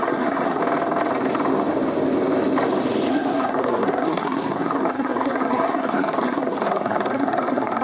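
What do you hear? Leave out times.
Drill press motor running with a steady hum as a wide bit bores holes into a pumpkin.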